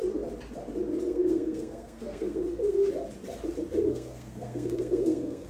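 Iraqi pigeon cooing, a run of repeated low coos about one a second.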